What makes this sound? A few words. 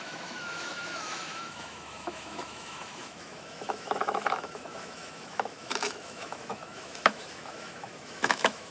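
kettle, knife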